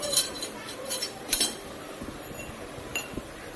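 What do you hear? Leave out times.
Steel pipe and rod parts of a homemade bar-bending tool clinking against each other as they are handled, in several short clusters of sharp metallic clinks.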